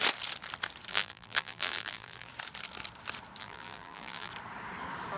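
Foil-lined Doritos chip bag crinkling as hands pull it open and handle it: a quick run of sharp crackles, easing into softer rustling near the end.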